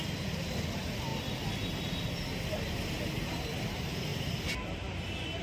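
Busy-road street ambience: steady traffic noise with people's voices in the background, and a brief click about four and a half seconds in.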